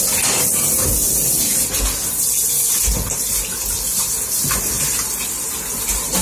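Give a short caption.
Tap water running and splashing into a stainless steel kitchen sink during hand dishwashing, with knocks and clinks of a metal pot and dishes against the sink.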